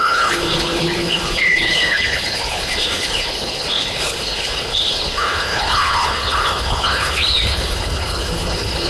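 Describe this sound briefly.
Outdoor nature ambience: birds chirping in short, scattered calls over a steady high-pitched insect drone.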